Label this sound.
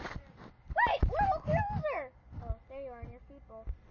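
children's voices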